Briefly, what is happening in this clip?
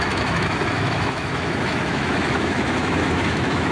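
Class 50 diesel-electric locomotive's engine running as it passes hauling a train of coaches, with the coach wheels clattering over rail joints and pointwork.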